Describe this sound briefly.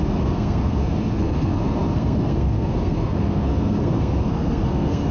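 Steady road and engine noise of a car driving on a paved highway, heard from inside the cabin: mostly a low, even rumble.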